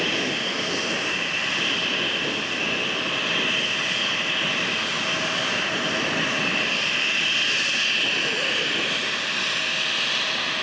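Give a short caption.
Embraer E190's twin turbofan engines running at taxi power as the jet rolls slowly past: a steady jet whine with a high, even tone.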